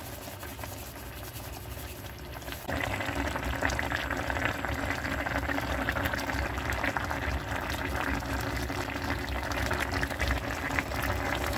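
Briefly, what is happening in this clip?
Kimchi jjigae bubbling in a pot, a steady simmering hiss.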